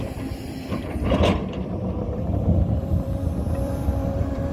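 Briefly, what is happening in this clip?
JCB tracked excavator running steadily under load while its bucket teeth scrape through broken stone and earth, with several sharp knocks of steel on rock.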